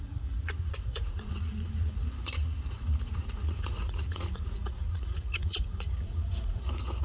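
Light, scattered scratching and clicking of movement on dry dirt and leaves, with one sharp click near the end, over a low steady rumble.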